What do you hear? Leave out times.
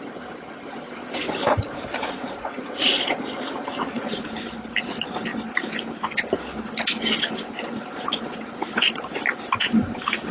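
Close-up chewing of milk chocolate with cranberries and hazelnuts: wet mouth smacks and many short sharp clicks throughout.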